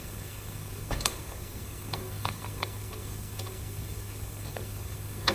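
Small clicks and taps of a screwdriver and screws against the metal switch cover plate of a drill press as the plate is fastened on. A sharper click comes about half a second in and another near the end, with lighter ticks between, over a steady low hum.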